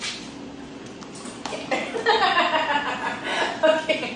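A woman laughing, starting about two seconds in and loudest near the end.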